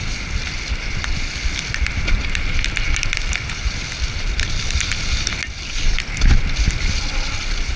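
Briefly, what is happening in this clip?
Mountain bike ridden fast down a dirt singletrack: wind buffeting the camera microphone and tyres rolling over the dirt, with frequent sharp clicks and rattles from the bike jolting over the rough trail.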